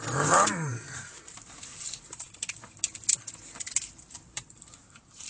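A short hum that rises and falls in pitch, then the crisp crackling and clicking of a fried chicken tender being torn apart by hand over a plastic sauce cup, with rustling from the paper-lined box.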